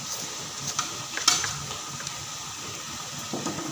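Sliced shallots frying in a wok of hot oil, a steady sizzle, with a metal spatula scraping and knocking against the wok as they are stirred. The sharpest knock comes about one and a half seconds in.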